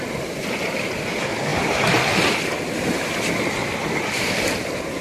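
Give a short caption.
Small lake waves lapping and breaking on a sandy, pebbly shore, swelling and easing as each wave washes in, with some wind on the microphone.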